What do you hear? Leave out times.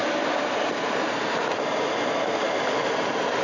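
Steady rush of air over the canopy of a Nimbus 4T glider, heard inside the cockpit while soaring.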